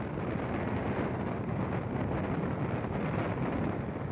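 Wind buffeting the microphone of a moving motorcycle, a steady rushing noise with the engine and tyre noise blended underneath.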